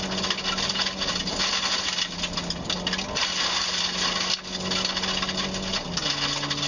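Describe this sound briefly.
Audi 80 rally car's engine heard from inside the stripped cabin, held high in the revs.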